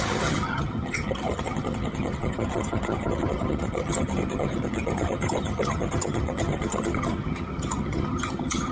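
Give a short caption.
Open-mouthed gum chewing with wet smacks and clicks, mixed with a plastic fine-tooth comb scratching along a mannequin's scalp in quick strokes.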